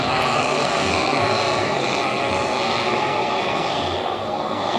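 The twelve O.S. four-stroke engines of a giant RC Dornier Do X flying-boat model running together in flight, a dense propeller drone that eases slightly near the end as the model moves away.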